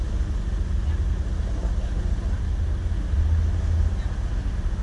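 Steady low rumble with a faint constant hum underneath, swelling slightly about three and a half seconds in.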